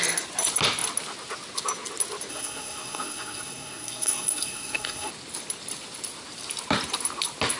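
Dogs panting during rough play, with a few sharp clicks, two of them close together near the end.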